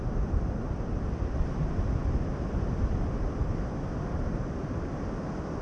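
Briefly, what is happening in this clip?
Wind buffeting the microphone over the steady wash of rough surf breaking on a stony beach.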